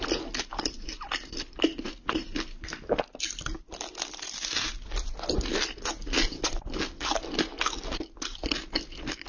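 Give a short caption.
Close-miked crunching and chewing of a flaky puff-pastry pie, a dense run of crisp crackles with a few short pauses.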